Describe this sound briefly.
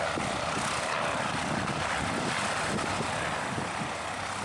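Cessna 152 light aircraft's four-cylinder piston engine and propeller at full takeoff power as it lifts off and climbs away.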